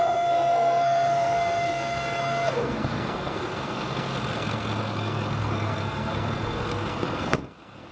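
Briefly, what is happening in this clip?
A 2008 Ford F-450 Super Duty truck's engine running at idle.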